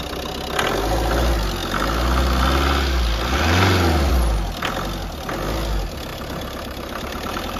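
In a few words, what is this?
van engine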